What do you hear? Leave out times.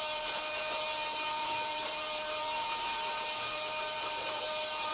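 Steady electrical hum with two held tones over a faint hiss.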